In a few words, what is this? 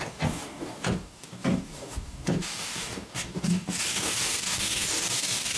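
paper handling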